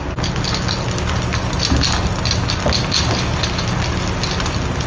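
Cheese being grated on a small handheld grater: a series of short, faint scraping strokes at an uneven pace.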